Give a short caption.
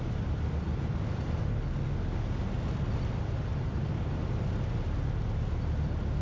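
The George Black ferry's engine running with a steady low drone under way across the river, with water and wind noise over it.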